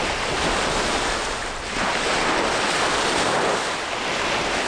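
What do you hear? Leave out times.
Small waves washing against the shore in repeated surges.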